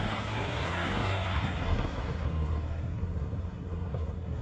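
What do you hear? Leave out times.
Land Rover Discovery four-wheel drive driving past on a loose gravel track.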